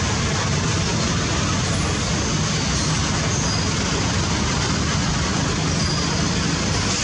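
Steady outdoor background noise: an even hiss over a low rumble, with no monkey calls.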